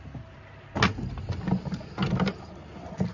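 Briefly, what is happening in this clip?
Plastic knocks and clicks as a submersible pond pump and its slotted strainer cage are handled and taken apart in a plastic tub.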